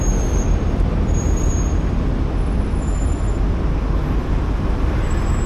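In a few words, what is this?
road traffic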